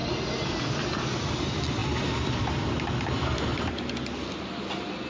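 Television soundtrack at the opening of a film: a steady low rumble with scattered sharp clicks, most of them about three seconds in. The rumble eases off about four seconds in.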